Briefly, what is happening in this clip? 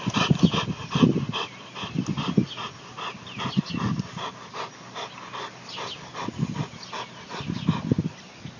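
Rottweiler panting hard as it bites and tugs at a plastic swing seat, with the metal swing chains clinking and rattling now and then.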